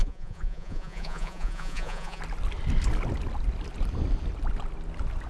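Wind rumbling on the microphone and water lapping at a rocky shore, with light clicks and the low whir of a spinning reel being wound in on a retrieve.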